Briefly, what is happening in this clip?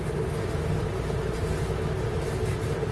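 Steady low background hum and rumble that does not change, with no distinct events.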